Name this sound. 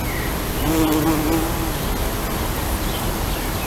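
bumblebee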